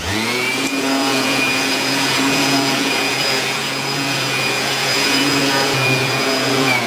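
Vacuum cleaner for sampling mattress dust, switched on and spinning up quickly to a steady motor hum with a high whine, drawn over a mattress. Near the end the motor winds down, falling in pitch.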